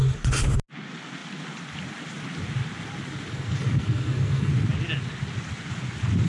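Wind buffeting an action-camera microphone: a low, uneven rumble that gusts louder and softer, following a sudden cut about half a second in.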